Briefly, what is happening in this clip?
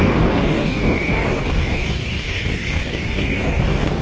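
Zip-line trolley pulleys running fast along the steel cable, a steady whir under loud wind buffeting the microphone.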